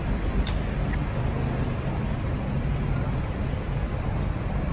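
Steady rumble of street traffic, with cars and motorbikes passing close by. A single sharp clink comes less than a second in.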